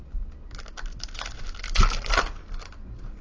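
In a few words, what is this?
card pack wrapper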